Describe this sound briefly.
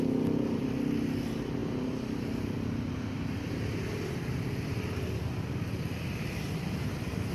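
Diesel-hauled passenger train passing close by, a loud low rumble of the locomotive and coaches running over the rails.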